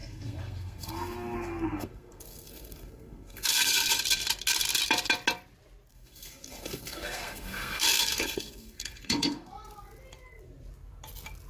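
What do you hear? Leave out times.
Metal spoon stirring and scraping unpopped corn kernels around a metal karahi, a dense rattling scrape that comes in several spells with quieter gaps between them.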